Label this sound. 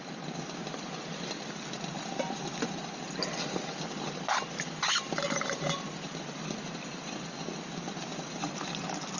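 cooking pot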